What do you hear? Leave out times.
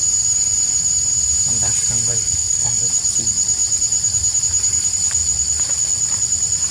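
Steady, high-pitched chorus of forest insects, cicadas or crickets, shrilling without a break.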